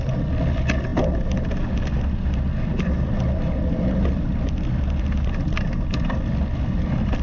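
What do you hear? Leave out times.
Mountain bike being ridden at speed: a steady low rumble of wind on the camera's microphone and tyres rolling over the trail, with frequent clicks and rattles from the bike over rough ground.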